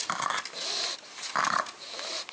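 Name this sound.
dog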